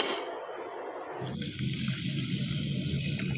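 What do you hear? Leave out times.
A glass lid set onto a dish with two sharp clinks.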